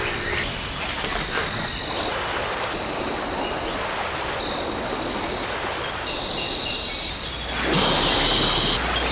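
Rainforest ambience at dusk: a faint steady hiss under high-pitched insect trilling in several layers that switch on and off. Near the end it grows louder, with water splashing as an elephant wades into the river.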